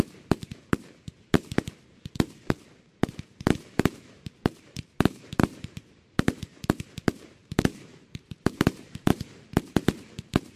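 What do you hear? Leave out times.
Category F2 consumer firework batteries firing.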